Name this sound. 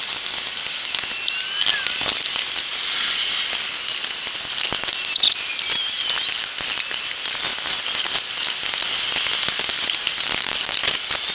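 LCD monitor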